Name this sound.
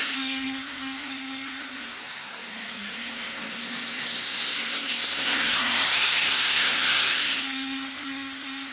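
model train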